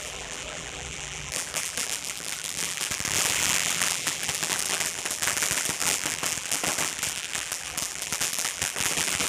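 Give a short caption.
Strings of firecrackers going off in a dense, unbroken rattle of rapid bangs, swelling and easing in loudness, with voices underneath.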